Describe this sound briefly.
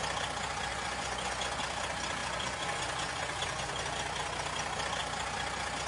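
Semi-truck's diesel engine idling steadily, an even low drone with a constant higher tone above it.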